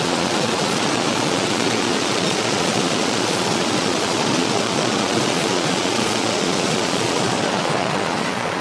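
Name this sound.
spillway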